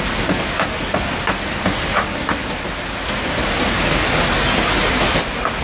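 Cleaver chopping grilled meat on a cutting board in a steady rhythm of about three strokes a second, over a steady hiss. The chopping stops about two and a half seconds in and starts again near the end.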